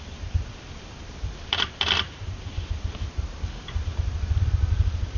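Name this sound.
camera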